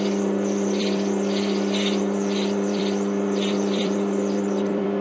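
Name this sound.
lathe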